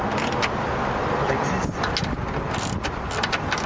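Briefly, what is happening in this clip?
Steady background rumble with scattered light clicks and rattles as hands handle a plastic wiring-harness connector at a car's power window motor.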